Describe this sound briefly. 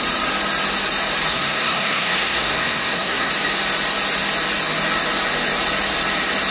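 Wood lathe running steadily while a turned wooden piece spins and is worked by hand.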